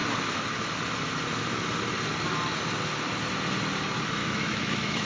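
Fire truck engine running steadily.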